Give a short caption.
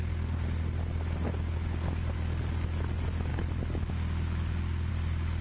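Tarot 500 electric RC helicopter heard from its onboard camera: a steady, loud drone of the main rotor and motor.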